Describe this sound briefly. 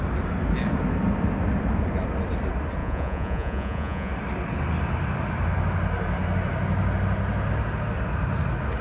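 Jet engine noise from a twin-engine airliner climbing out after takeoff.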